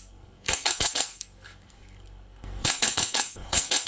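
VFC G42 gas blowback airsoft pistol firing in quick semi-automatic strings, with the slide cycling on each shot: about a dozen sharp, snappy cracks in three bursts of four or five shots, with short pauses between the bursts.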